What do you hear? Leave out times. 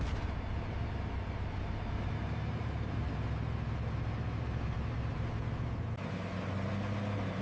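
Tank engine running with a steady low rumble.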